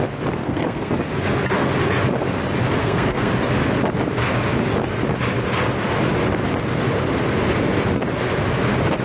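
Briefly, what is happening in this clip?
Wind buffeting the microphone over the steady rumble of a ferry under way, heard on its open car deck; the noise is loud and continuous throughout.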